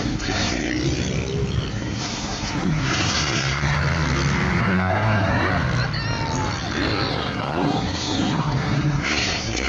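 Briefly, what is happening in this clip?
Motocross dirt bike engines revving hard and passing on the track, swelling loud and fading several times, over people talking in the crowd.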